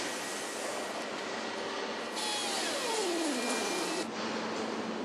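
Assembly-line factory noise: a steady machinery hum and clatter. In the middle a hiss starts and a whine slides steadily down in pitch, both stopping together about three-quarters of the way through.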